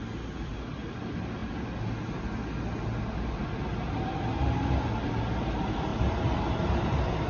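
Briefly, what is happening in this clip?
Shin-Keisei 8900 series electric train pulling away from the platform.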